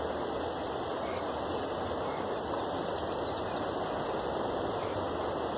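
Steady outdoor background hiss with faint, high bird chirps, a short run about half a second in and another around three to four seconds in.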